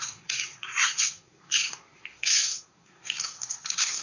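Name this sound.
rustling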